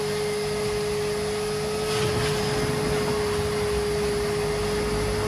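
Wet vac motor running steadily with a high whine, extracting detergent and dirt from car carpet. The whine drops slightly in pitch near the end.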